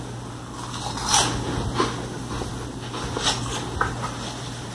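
Cheese curls bitten and chewed: one sharp crunch about one and a half seconds in, then several softer, scattered crunches.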